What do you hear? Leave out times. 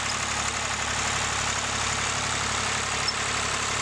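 Massey Ferguson tractor engine running steadily under load while pulling a seed drill.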